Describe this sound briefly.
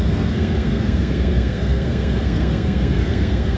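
Airliner cabin noise heard from a window seat: a steady low rumble of engines and airflow.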